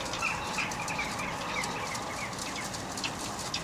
Utena, Lithuania, tiny ice
wind and waves are playing with tiny ice on the lake